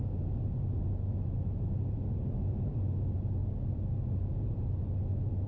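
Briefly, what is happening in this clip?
Car cruising at a steady highway speed, heard inside the cabin: a constant low drone of engine and road noise.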